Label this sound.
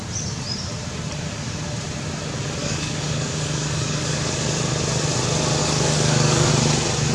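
motor vehicle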